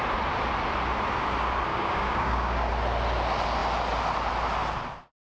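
Boeing 787-9 Dreamliner's jet engines at takeoff thrust during the climb-out: a loud, steady roar with a deep rumble underneath. It cuts off suddenly about five seconds in.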